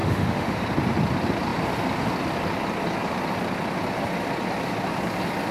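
Intercity coach's diesel engine running as the bus drives slowly away, a steady rumble.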